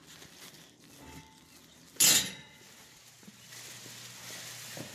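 Handling noise and steps at a house's front door, with one short, loud bump about two seconds in.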